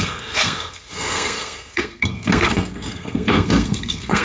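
Scattered light clicks and knocks of hands working a vending machine door and its tubular lock. The clicks get more frequent about halfway through.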